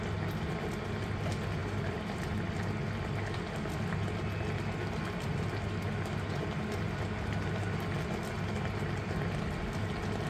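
Thick soy and oyster sauce bubbling and sizzling steadily around potatoes and onions in a ceramic-coated pan on full heat, a continuous fine crackle of popping bubbles as the water cooks out of the sauce.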